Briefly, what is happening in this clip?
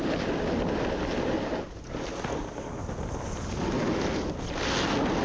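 Wind rushing over the microphone of a camera carried by a snowboarder riding down a groomed run, mixed with the board's edges hissing and scraping over the snow.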